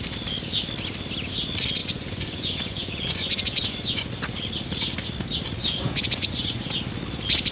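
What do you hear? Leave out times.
Many small birds chirping and chattering busily and without pause, over a steady low background noise.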